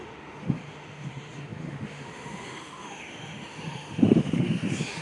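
Electric motor of a Traxxas Stampede VXL brushless RC truck whining as it drives over grass, its pitch wavering with the throttle. It gets louder from about four seconds in as the truck comes close, with a sharp rising whine about a second later.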